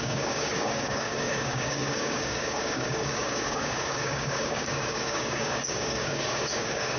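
Hand mixing minced-meat mixture for meatballs in a glass bowl: soft, wet squishing and small irregular clicks, over a steady hiss.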